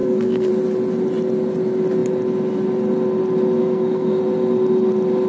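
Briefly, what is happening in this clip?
Airliner cabin noise during taxi after landing: the jet engines at low power give a steady, unchanging hum, heard inside the cabin beside the engine.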